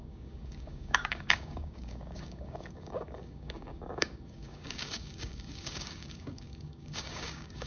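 Hands handling a small leather handbag on tissue paper: a few light clicks and knocks a little over half a second in and again about three and a half seconds in, then soft rustling of the paper and leather.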